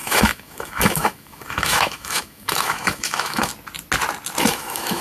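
Cardboard and plastic doll packaging crinkling and crackling in irregular bursts as hands work a fashion doll loose from its display box.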